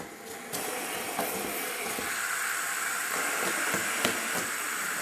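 Fidget spinners flicked into spin on a tabletop, their ball bearings giving a steady whirring hiss that builds up about a second in, with a few light clicks of fingers and spinners against the table.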